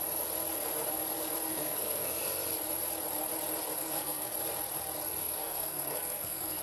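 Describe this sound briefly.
A belt-driven drilling spindle powered by a small 775 DC motor runs a 6.3 mm drill into steel, making a steady cutting and rubbing noise over the motor's whine. A drill this size is about the limit of the motor in solid steel.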